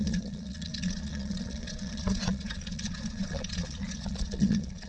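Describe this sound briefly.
Underwater sound: water and air bubbles rushing and gurgling over a steady low hum. The rushing thins out abruptly late on.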